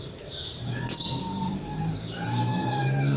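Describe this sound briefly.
Small birds chirping in the background.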